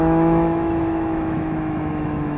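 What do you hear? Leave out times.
Triumph Street Triple S inline-three engine heard through an SC-Project SC1-R slip-on exhaust with its dB killer fitted, pulling up through the revs under acceleration.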